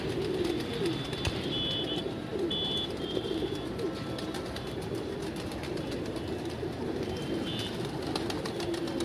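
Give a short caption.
A large flock of domestic pigeons cooing together in a dense, steady chorus, with the flutter of wings as birds take off and land. A few short high-pitched calls sound now and then.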